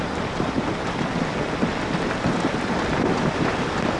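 Steady rain falling: an even hiss with scattered small drop ticks.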